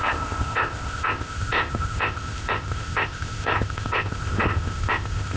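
A clock ticking steadily, about two ticks a second.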